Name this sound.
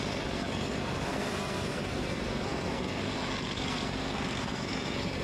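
chainsaw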